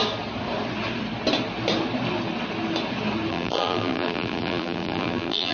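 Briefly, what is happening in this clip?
Slotted metal spatula scraping and clanking against a metal wok as baby kailan is stir-fried, with the frying sizzle underneath. The strikes come at irregular intervals, some ringing briefly.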